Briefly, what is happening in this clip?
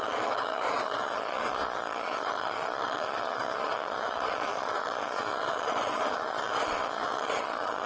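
Propane torch burning with a steady, unbroken hiss as its flame heats copper boiler end plates to red heat for annealing.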